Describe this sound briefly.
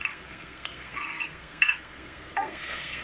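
Ground onion-chilli-garlic-ginger masala paste sizzling in hot oil in a pressure cooker, with a steel spatula scraping and clinking against the mixer jar and the pot as the paste is tipped in and stirred.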